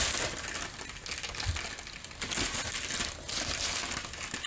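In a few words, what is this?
plastic bag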